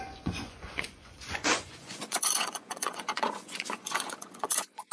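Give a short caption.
A sharp knock that rings briefly.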